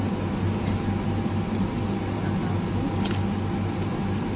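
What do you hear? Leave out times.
Steady mechanical hum of a kitchen fan or stove.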